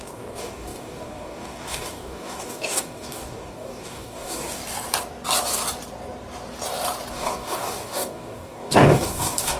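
Crinkled paper coffee filters rustling and crinkling softly in scattered spells as the wings are handled and pressed, with one louder knock about eight and a half seconds in.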